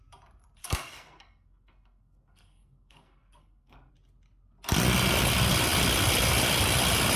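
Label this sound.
impact wrench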